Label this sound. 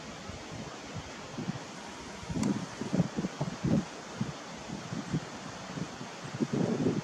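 wind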